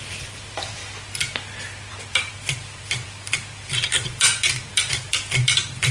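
Light, irregular ticks and scratches of a fly-tying tool worked along a spun dubbing loop, picking out the fibres of the dubbing rope, with a faint steady low hum underneath.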